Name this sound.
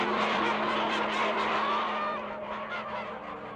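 waterfowl flock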